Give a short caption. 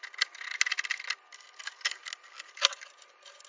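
Irregular sharp metallic clicks and clinks with short bursts of scraping: small parts and hand tools being handled and worked, over a faint steady hum.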